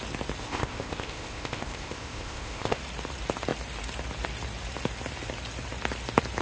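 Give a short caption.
Steady rain falling through the woods onto leaves and leaf litter: an even hiss with many separate drops ticking close by, some louder than others.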